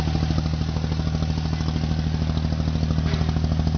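Diesel engine of a Dubai Creek abra, a wooden water taxi, running steadily under way with a low, even, rapid throb.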